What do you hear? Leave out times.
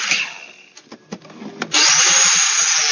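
Power miter saw making four separate crosscuts through a stack of hardwood boards, each a blade whine with loud cutting noise that stops between cuts.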